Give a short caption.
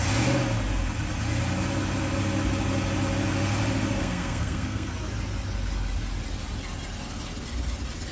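Old Chevy wrecker's gasoline V8 running through a newly fitted single exhaust.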